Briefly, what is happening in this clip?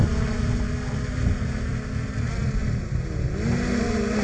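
Quadcopter camera drone hovering close by and setting down on a sloped car hood: a steady buzzing whine from its propellers that wavers in pitch as the motors correct, over a low rumble of rushing air.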